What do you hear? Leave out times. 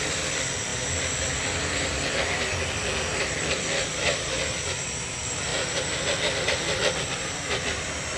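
Home-built quadcopter's four Racerstar BR2212 1000KV brushless motors spinning their propellers with a steady whir and a thin high whine, swelling and easing with the throttle as the drone lifts off the ground.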